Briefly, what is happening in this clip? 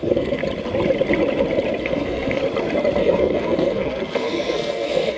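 Scuba diver breathing through a regulator underwater: loud rushes of exhaled bubbles alternate with short hisses of inhaling.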